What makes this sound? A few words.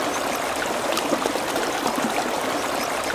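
river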